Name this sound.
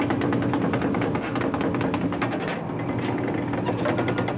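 knocking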